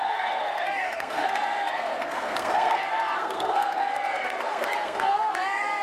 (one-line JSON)
{"title": "Av Rio Branco, Rio de Janeiro - RJ, República Federativa do Brasil - Protest on Rio Branco avenue in Rio de Janeiro", "date": "2013-06-17 18:20:00", "description": "More than 100,000 people protest at Rio Branco Avenue in Rio de Janeiro.\nThousands Gather for Protests in Brazil’s Largest Cities\nProtesters showed up by the thousands in Brazil’s largest cities on Monday night in a remarkable display of strength for an agitation that had begun with small protests against bus-fare increases, then evolved into a broader movement by groups and individuals irate over a range of issues including the country’s high cost of living and lavish new stadium projects.\nThe growing protests rank among the largest and most resonant since the nation’s military dictatorship ended in 1985, with demonstrators numbering into the tens of thousands gathered here in São Paulo, Brazil’s largest city, and other large protests unfolding in cities like Rio de Janeiro, Salvador, Curitiba, Belém and Brasília, the capital, where marchers made their way to the roof of Congress.", "latitude": "-22.91", "longitude": "-43.18", "altitude": "38", "timezone": "America/Sao_Paulo"}